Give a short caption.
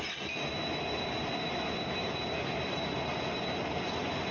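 WDG4D diesel locomotive running at a standstill.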